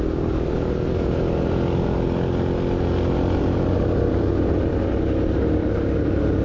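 Suzuki motor scooter's engine running steadily at cruising speed, with road and wind noise over it.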